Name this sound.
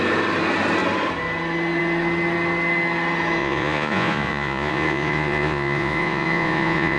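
vacuum cleaner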